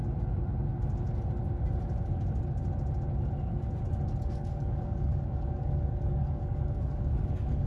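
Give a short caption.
Scania Irizar Intercentury coach's diesel engine running under way, heard from inside the bus.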